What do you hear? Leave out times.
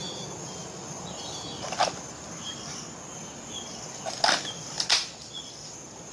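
A turtle's shell cracking in an alligator's jaws as it bites down again and again.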